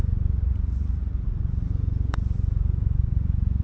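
Wind buffeting the microphone as a steady low rumble, with one sharp click about two seconds in: a putter striking a golf ball.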